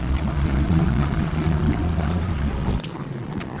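Hot tub jets churning the water, a steady rushing and bubbling that cuts off abruptly about three seconds in.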